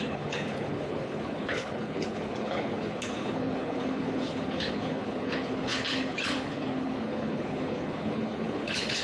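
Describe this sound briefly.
Hammer striking steel parts, sharp metallic taps and clinks.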